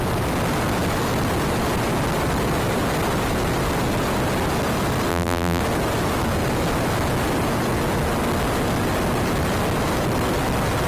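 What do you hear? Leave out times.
Multiplex Magister RC model airplane in flight, heard from its onboard camera: loud, constant motor noise mixed with wind rush.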